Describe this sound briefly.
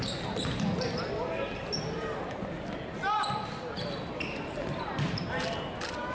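Basketball game sound in a large echoing gym: many voices from players and spectators, a ball bouncing on the hardwood court, and short high squeaks of sneakers on the floor scattered throughout.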